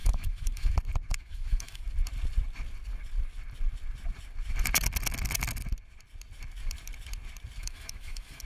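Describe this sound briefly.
A dog sprinting over dry leaf litter, heard from a camera strapped to her back: fast, irregular thumps and crackles of footfalls and the jolting camera mount over a heavy low rumble.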